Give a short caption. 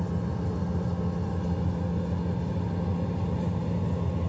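Diesel engine of a tracked rice combine harvester running steadily while it cuts and threshes rice, a constant low drone.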